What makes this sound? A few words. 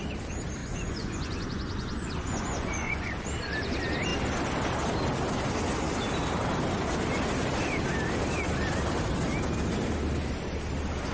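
birds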